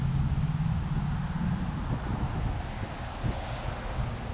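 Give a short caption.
Wind buffeting a handheld action camera's microphone, a rough fluctuating rumble.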